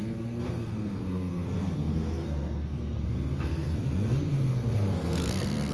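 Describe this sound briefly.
Several four-cylinder demolition derby cars' engines running at once, revving up and down in overlapping rising and falling pitches.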